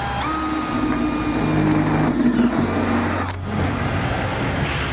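Cordless drill with a step bit cutting a 5/8-inch hole through sheet-metal duct: a motor whine that rises as it spins up, over the high hiss of the bit grinding through the metal. It stops suddenly about three and a half seconds in as the hole breaks through.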